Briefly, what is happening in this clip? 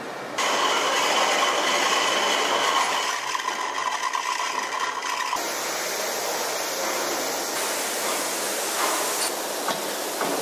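A large metal lathe turning a big steel ring, its cutting tool scraping off chips.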